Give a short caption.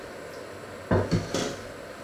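Steel kitchenware being handled, a bowl and ladle clattering.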